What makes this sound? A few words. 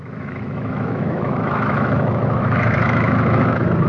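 airplane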